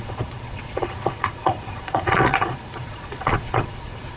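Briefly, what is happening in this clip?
Small clicks, taps and rubbing of a Penn Fierce III spinning reel being handled with gloved fingers as the line is hooked into the spool's line clip.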